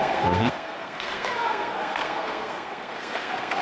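Ice hockey game sound in a rink during live play: a steady low hiss of arena noise with a few faint clacks.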